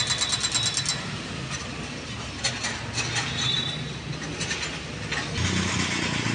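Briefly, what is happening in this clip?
Street traffic: motorcycle and motorcycle-tricycle engines running and passing close, over a steady low engine hum.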